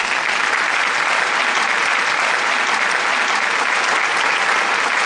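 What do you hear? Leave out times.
Audience applauding, starting sharply and holding steady.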